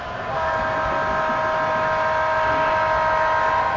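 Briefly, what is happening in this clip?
HO scale model passenger cars clicking over the track joints as they pass.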